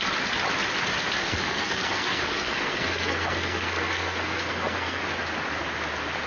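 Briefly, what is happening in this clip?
Heavy rain pouring steadily on a paved alley and its surrounding metal roofs and walls, a dense even patter.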